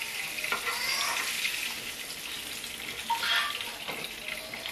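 Hot oil sizzling in a frying pan as flour-coated hake fillets are briefly seared. A metal slotted spatula scrapes and knocks a few times as the last fillet is lifted out.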